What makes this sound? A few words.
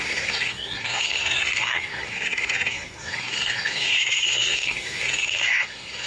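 frog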